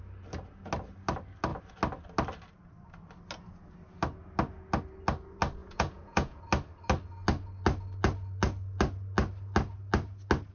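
Hammer driving nails into wooden planks, sharp strikes at about three a second with a brief pause about two and a half seconds in, stopping shortly before the end.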